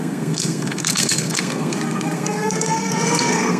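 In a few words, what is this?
fishing lure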